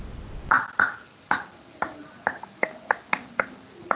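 A series of short, sharp clicks, about ten of them, starting just under a second in and coming irregularly at roughly two to three a second.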